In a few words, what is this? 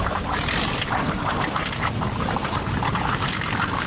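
outboard motor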